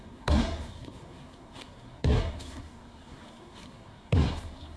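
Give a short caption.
Bread dough kneaded by hand on a marble board, with soft pressing and rubbing broken by dull slaps as the dough is thrown down onto the marble.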